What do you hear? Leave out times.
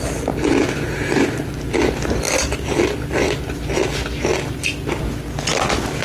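A person crunching and chewing Takis, rolled hot chili pepper and lime tortilla chips, close to the microphone.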